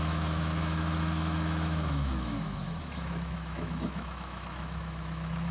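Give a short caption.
Case 445 skid steer loader's diesel engine starting and running at idle.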